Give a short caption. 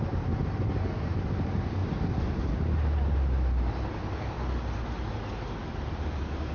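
A car driving through city traffic.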